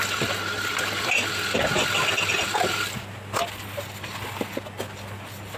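Dishwashing at a stainless steel sink: tap water running over a bowl, with light clinks and knocks of metal pots and bowls. The running water stops about two and a half seconds in, leaving soft scrubbing and a few small clicks.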